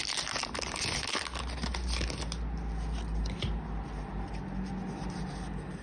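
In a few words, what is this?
foil wrapper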